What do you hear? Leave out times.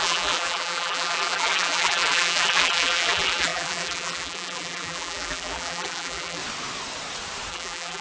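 Waterfall rushing at close range, a steady even roar of falling water.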